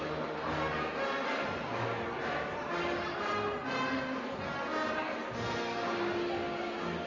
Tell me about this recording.
80th anniversary of local library. big band playing, audience and ambience